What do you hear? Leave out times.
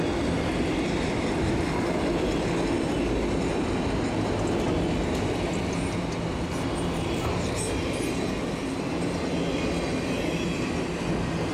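Freight train of autorack cars rolling steadily past at close range, its wheels running over the rails, with a steady low hum underneath.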